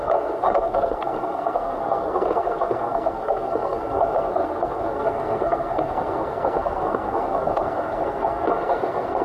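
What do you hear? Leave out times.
Steady rush of moving water with occasional sharp knocks.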